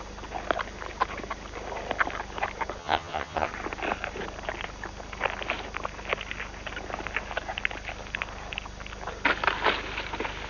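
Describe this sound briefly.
Gorillas feeding on a banana tree: banana leaves tearing and rustling.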